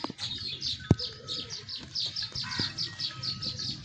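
Small birds chirping in a fast, steady run of short high chirps, several a second, with a couple of sharp clicks.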